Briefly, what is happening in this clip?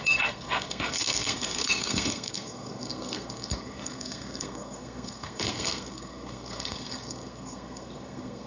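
Close-miked noodle eating.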